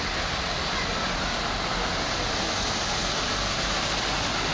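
Steady rushing noise of a flooded city street: water and road traffic, with a low rumble underneath.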